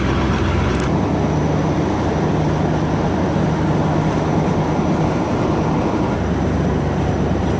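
Steady engine and road noise of an old pickup truck driving along, heard from inside its cab: an even low hum under a rushing hiss.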